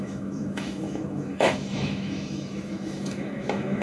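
Handling of a giant Pringles can's plastic lid while it is being opened with a knife: one sharp click about one and a half seconds in, with a few faint ticks, over a faint steady hum.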